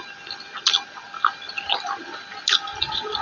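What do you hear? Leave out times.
Close-miked chewing of a mouthful of rice and fish, with scattered small clicks and wet mouth sounds of eating by hand.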